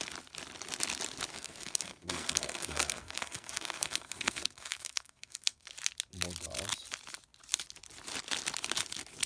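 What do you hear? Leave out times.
Clear plastic wrappers and a plastic bag crinkling as hands handle sealed wound dressings and bandage packs in a car first-aid kit, an irregular crackle throughout.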